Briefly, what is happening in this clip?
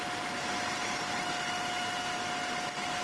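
A vehicle engine idling steadily, with a constant high whine on top.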